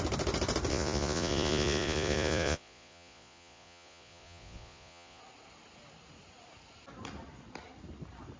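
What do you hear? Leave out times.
Metal roller slide rattling loudly and rapidly as a rider goes down it over the spinning steel rollers.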